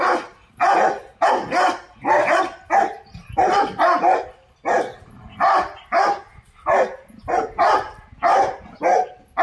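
Rottweiler barking in a steady run of loud, short barks, about two a second.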